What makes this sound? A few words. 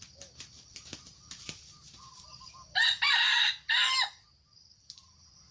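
junglefowl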